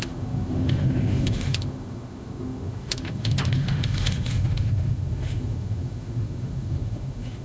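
Volkswagen Vento's 1.2 TSI turbocharged four-cylinder petrol engine and road noise while driving, a steady low rumble that eases about two seconds in and then builds again. Scattered light ticks and rattles sound over it.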